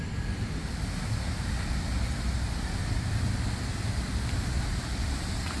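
Steady low rumble of wind on the microphone and city traffic, with a lighter, even hiss above it that fits a fountain's falling water.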